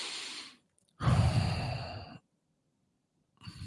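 A man breathing in close to the microphone, then letting out a long, heavy sigh about a second in.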